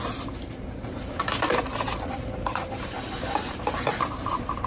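Light handling of a cosmetic product's packaging: a few soft clicks and scratchy rustles as it is turned over in the hands, the loudest about one and a half seconds in.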